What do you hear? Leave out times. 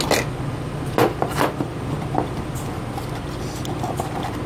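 Sharp clicks and snaps of a small hand cutter and tiny plastic parts being handled, single and in small clusters.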